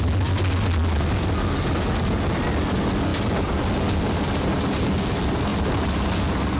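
Loud, steady rumble on board a small roller coaster: the car running along its track, with wind buffeting the phone's microphone.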